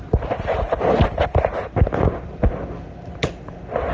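Handling noise: a run of irregular knocks and clicks, then one sharp click about three seconds in and a short rustle near the end, as the phone is moved about.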